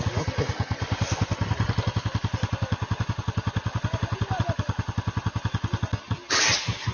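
A small engine idling nearby with a steady putt-putt of about ten beats a second. About two-thirds of the way in, a single sharp crack is the loudest sound, followed by a couple of faint clicks.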